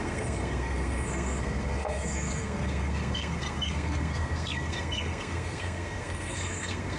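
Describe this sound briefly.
Microwave oven door window cracking under pressure from a water-filled car inner tube swelling inside.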